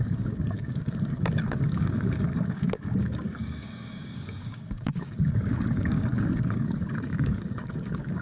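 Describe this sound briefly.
Scuba diver breathing underwater through a regulator: a short hiss on each inhale.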